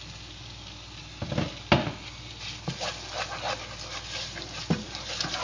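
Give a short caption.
Tomato puree and chopped onions sizzling in a non-stick frying pan.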